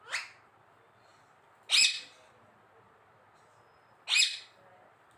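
Rose-ringed parakeet (Indian ringneck) giving three short shrill calls about two seconds apart: the first rises in pitch, the next two are louder, harsh screeches.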